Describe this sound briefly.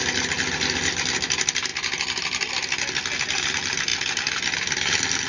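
A 1972 Ford Torino's 466-cubic-inch big-block Ford V8 idling.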